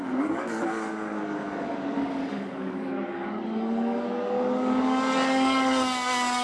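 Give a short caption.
GT and Le Mans prototype race cars passing one after another at speed, engines revving up through the gears with rising pitch.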